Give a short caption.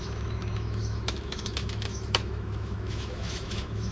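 Honeybees buzzing steadily around an open Langstroth hive.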